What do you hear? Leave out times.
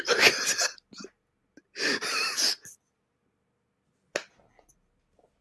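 A person's breathy, cough-like vocal noises close to the microphone, in two short bursts.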